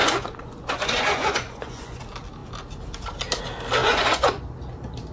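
Plastic scraping and rasping of a 3D-printed foam-dart revolver rifle's priming action being worked by hand, in three short bursts: at the start, about a second in, and about four seconds in. The prototype's priming is rough, and the sear is not catching cleanly.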